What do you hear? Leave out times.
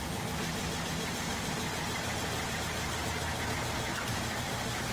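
Small locomotive's engine running steadily at low revs as the engine rolls slowly past, growing a little louder as it comes close.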